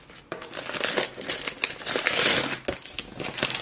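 Crinkling and crackling of the clear plastic wrap on a cardboard perfume box as it is handled in the hands, with many small clicks, loudest a little past the middle.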